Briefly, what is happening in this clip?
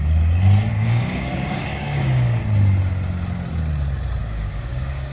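Mahindra CJ3B jeep's engine revving up and down under load, its pitch rising and falling again and again.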